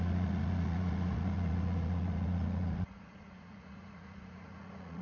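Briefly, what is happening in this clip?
Bulldozer's diesel engine running with a deep, steady drone.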